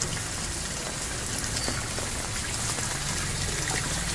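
Steady rain falling, with rainwater pouring from a PVC inlet pipe into a gravel-filled rainwater-harvesting recharge pit.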